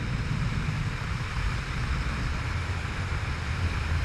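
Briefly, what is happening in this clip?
Steady, loud rush of wind buffeting the microphone, heavy in low rumble.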